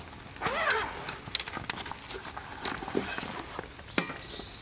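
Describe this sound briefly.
Handling noise from a hot sandwich maker being taken out of its fabric case and opened: scattered clicks and light metal knocks.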